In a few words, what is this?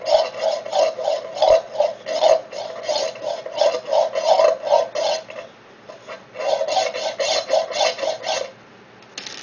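metal scratching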